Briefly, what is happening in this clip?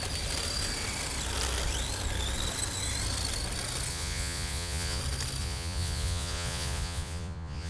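Electric motor and shaft-driven drivetrain of a Tamiya TT-01D RC drift car whining, the pitch rising and falling again and again as the throttle is worked. A steady low rumble runs underneath.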